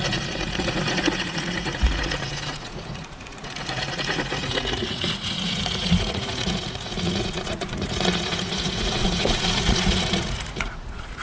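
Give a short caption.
A bicycle being ridden on a paved street.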